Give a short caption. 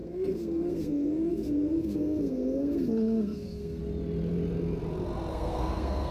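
Nissan 240SX engine, which the Tesla owner takes for an RB25 turbo swap, idling.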